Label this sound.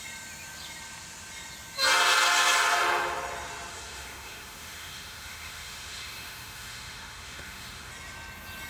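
train horn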